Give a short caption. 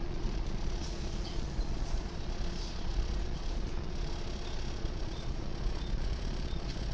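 Volvo B7TL double-decker bus heard from its passenger saloon, the engine running under a loud, steady, vacuum-cleaner-like whine from its cooling fan, the 'mad hoover'.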